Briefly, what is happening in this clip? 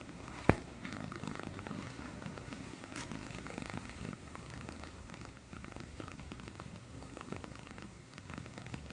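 Domestic cat purring close up.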